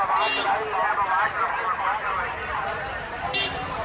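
Busy street ambience: several people talking around the camera, with passing traffic and two short, high beeps, about half a second in and again near the end.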